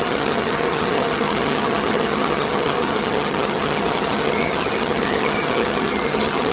Botanischer Garten Oldenburg - bee hive
bee hives revisited the other day, mics a bit more distant
(Sony PCM D50, internal mics 120°)